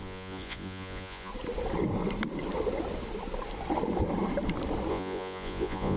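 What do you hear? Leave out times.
Muffled underwater water noise picked up by a submerged waterproof camera.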